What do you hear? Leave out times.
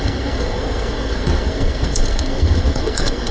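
Typing on a computer keyboard: irregular runs of key clicks with short pauses between them, as a command is typed out.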